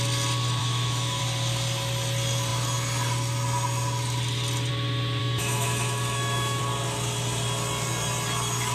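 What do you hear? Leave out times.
Table saw running steadily, its blade cutting 45-degree miters in wooden picture-frame pieces.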